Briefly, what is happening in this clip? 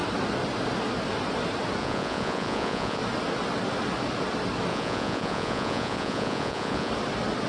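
Steady rush of a fast-flowing river or creek, an even noise that does not change.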